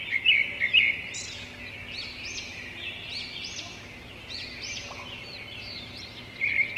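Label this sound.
bird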